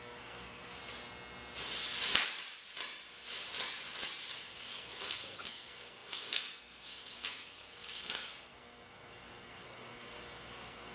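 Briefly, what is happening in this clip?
Stick-welding arc from a welding rod run off two car batteries joined by jumper cables, crackling and sputtering as it lays beads on steel brake rotors.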